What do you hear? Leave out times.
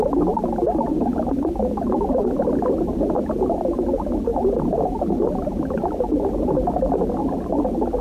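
Steady underwater bubbling: a dense, unbroken stream of small bubbles, muffled, over a low rumble.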